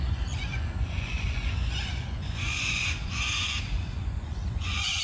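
Birds calling: a few short, harsh calls about two and a half seconds in, again a moment later and near the end, with a brief chirp at the start, over a steady low rumble.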